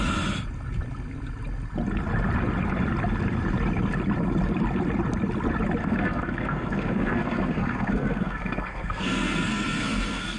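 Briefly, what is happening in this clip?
Scuba regulator breathing underwater.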